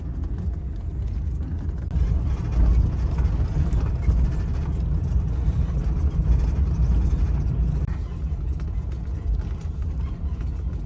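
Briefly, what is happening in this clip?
Camper van driving slowly on a gravel road, heard from inside the cab.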